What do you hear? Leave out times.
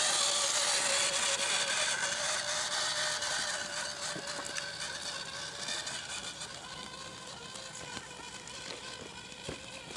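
Radio-controlled rock crawler with a Land Rover Defender body driving up a leaf-strewn dirt slope: its electric motor and gearbox whine steadily, with tyres crunching over dry leaves and soil.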